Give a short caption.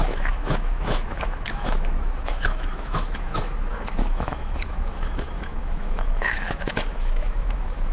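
Ice chunks coated in matcha powder being bitten and crunched, a quick irregular run of sharp cracks and crackles. A steady low electrical hum runs underneath.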